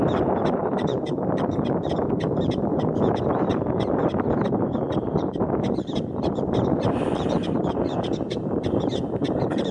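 Prairie dog barking, a fast run of short sharp chirps at about four to five a second, its territorial call, over a loud, steady rushing background noise.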